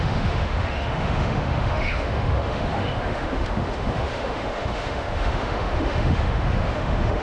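Small waves washing and lapping in shallow surf, with wind buffeting the microphone as a steady low rumble.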